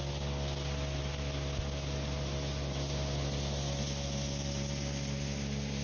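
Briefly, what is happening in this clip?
Workshop machinery running steadily: an even motor hum with a hiss over it, unchanging throughout.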